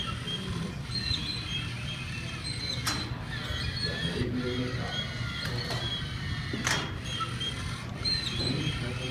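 Chain-link fence climbing robot working on the fence mesh: high, wavering squeaks and whine from its motors and mechanism, broken by several sharp clicks.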